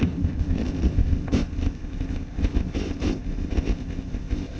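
Road bike riding over a dirt trail: a steady rumble of tyres and wind on the microphone, with scattered sharp clicks and rattles from bumps.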